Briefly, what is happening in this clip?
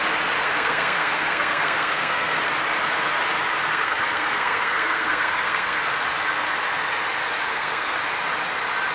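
Model railway trains running along the track: a steady hiss of motor and wheel noise with a faint whine.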